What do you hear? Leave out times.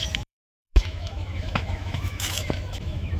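Vegetables being sliced on a boti, a curved blade fixed upright on a base.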